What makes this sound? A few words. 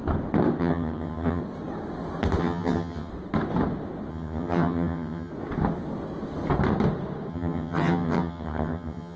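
fireworks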